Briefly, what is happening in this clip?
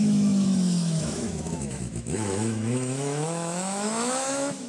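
Rally car engine revving hard, its pitch repeatedly dropping and climbing as the driver lifts and gets back on the throttle.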